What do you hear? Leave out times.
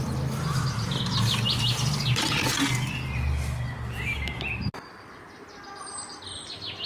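Small birds chirping.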